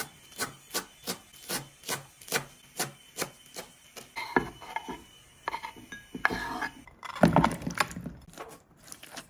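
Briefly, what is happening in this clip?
Kitchen work.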